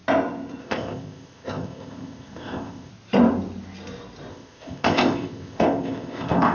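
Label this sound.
metalworking tools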